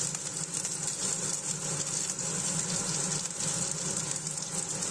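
Sliced onions and carrot strips sizzling in smoking-hot olive oil in a frying pan, a steady hiss, over a steady low hum.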